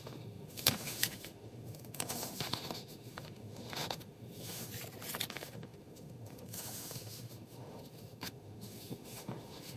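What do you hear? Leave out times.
Paint-covered sketchbook pages being handled and turned.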